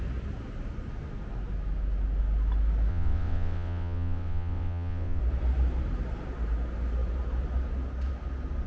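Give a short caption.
City street ambience of road traffic.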